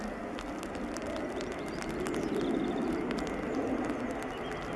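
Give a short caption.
Jet noise from the Rolls-Royce Trent XWB turbofans of an Airbus A350-900 on final approach.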